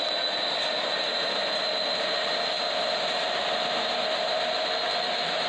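GB Railfreight Class 66 diesel locomotive's V12 two-stroke engine running steadily under power as it hauls a loaded coal train past, with a high whine that rises slightly over a lower steady drone.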